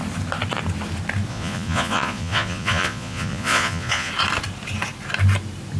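Small sharp clicks, scratches and rustles of a clear plastic model-train case and its foam insert being handled as a small plastic N scale locomotive is pulled out, over a faint steady low hum. The handling noises cluster through the middle and stop about a second before the end.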